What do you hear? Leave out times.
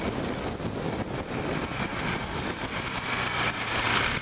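KTM Duke motorcycle engine running as the bike rides along, heard on board with steady wind and road noise.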